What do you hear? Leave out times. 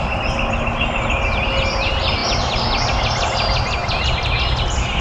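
Songbirds singing in a dawn chorus, many short repeated notes, over a steady low background noise, with a wild turkey gobbling.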